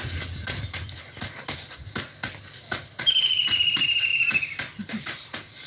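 Wet laundry being scrubbed and slapped by hand on a stone washing slab at the water's edge, a quick, even run of wet slaps about three a second. An insect buzzes for a second or two about halfway through.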